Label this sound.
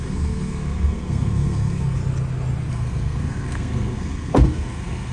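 car door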